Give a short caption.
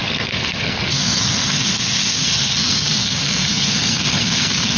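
Trout frying in olive oil in a pan, sizzling steadily as it browns.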